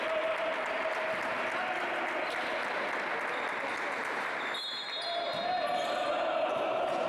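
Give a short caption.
Basketball game sounds in a reverberant sports hall.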